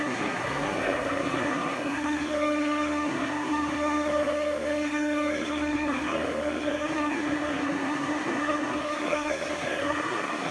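Masterwood 15/38 K wood CNC router's spindle running with a steady high whine as it machines a wooden panel, over a dense rushing noise of cutting and dust extraction.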